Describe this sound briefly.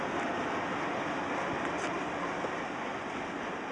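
Canadian National freight train's tank cars rolling past on the rails: a steady rumble of wheels on track with a few faint clicks, slowly fading away.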